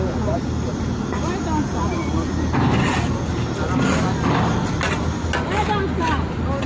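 Construction-site background: a steady low engine hum with indistinct voices, and two sharp knocks a little past the middle.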